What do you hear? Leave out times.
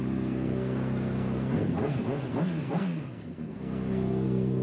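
2008 Honda CBR600RR's inline-four engine running through a Yoshimura RS-5 carbon-fibre slip-on exhaust.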